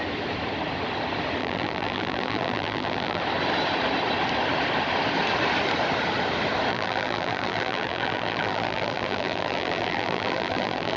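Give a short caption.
Freight train cars rolling past on the rails, making a steady rolling rumble of steel wheels on track.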